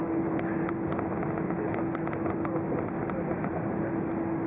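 Cabin noise of an Airbus A320 taxiing after landing: a steady roar with engines at idle and a steady hum, with scattered sharp clicks at irregular moments.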